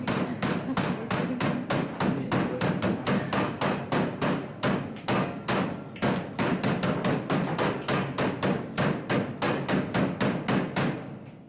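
Wooden meat mallet pounding a butterflied chicken breast under cling film to flatten it, a quick steady run of about four dull blows a second that stops near the end.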